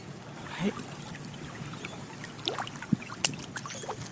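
Water lapping and trickling at a camera held at the surface, with a few small splashes and clicks.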